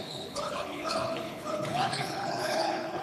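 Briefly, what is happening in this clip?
A basketball bouncing on an indoor court, with voices and crowd noise echoing through the hall.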